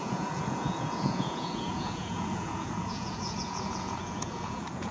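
Outdoor background: a steady low rumble with small birds chirping in short quick runs, and a faint steady tone underneath.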